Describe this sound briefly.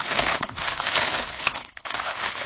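Clear plastic bag crinkling as hands work a strip of plastic storage containers back into it, with a couple of short pauses.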